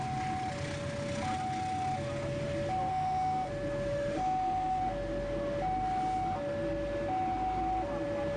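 Level-crossing alarm sounding a steady two-tone high–low pattern, switching about every three-quarters of a second, over the rumble of passenger coaches rolling past on the rails.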